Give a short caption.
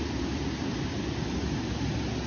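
A small rocky mountain stream rushing and splashing over boulders, a steady rush of water.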